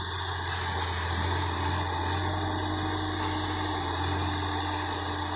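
Sonalika DI 50 RX tractor's diesel engine running steadily under load while it pulls a rotary tiller through dry field soil.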